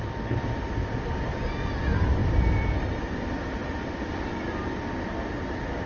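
Steady outdoor theme-park din: a constant rushing noise with a faint steady hum, and a low rumble that swells about two seconds in and fades a second later.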